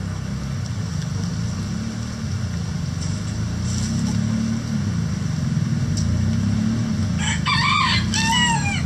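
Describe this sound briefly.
Chickens calling in a coop.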